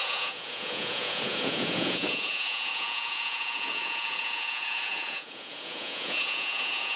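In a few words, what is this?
belt grinder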